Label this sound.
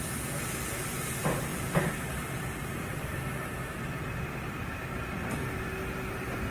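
shop noise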